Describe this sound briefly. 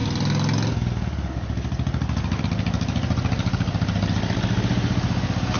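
A motor vehicle engine running close by, a steady low throb with a fast, even pulse.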